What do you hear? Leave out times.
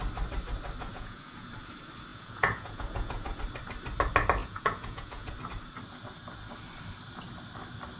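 Chef's knife chopping parsley on a wooden cutting board: runs of sharp, evenly spaced knocks of the blade against the board, with a faster, lighter flurry of chopping in between.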